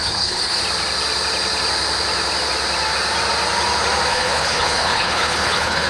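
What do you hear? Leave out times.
EMD GP59 diesel locomotive leading a freight train at slow speed, its engine running with a low, pulsing rumble that grows slowly louder as the train approaches.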